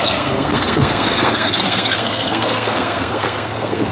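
Floodwater sloshing and lapping as someone moves through it, with a couple of low splashes about a second in. A rapid high-pitched trill runs from about half a second in for two seconds, falling slightly at the end.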